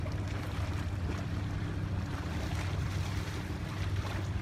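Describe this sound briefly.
Motorboat engine running with a steady low hum, along with water and wind noise.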